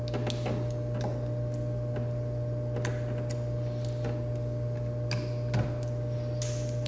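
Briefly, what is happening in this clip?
Intermittent scrapes, clicks and crinkles of the outer sheathing being cut and peeled off heavy copper electrical cable at a breaker panel, over a steady hum.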